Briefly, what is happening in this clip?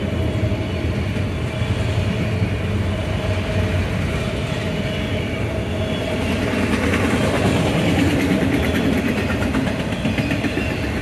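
A train passing on the mainline track, with a continuous rolling noise of wheels on rail that holds steady throughout.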